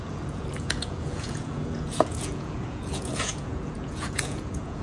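Kitchen knife scoring raw chicken thighs on a wooden cutting board: soft, wet cutting with a few light clicks and one sharper click about two seconds in, over a low steady hum.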